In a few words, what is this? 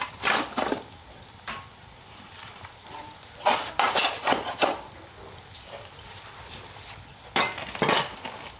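clatter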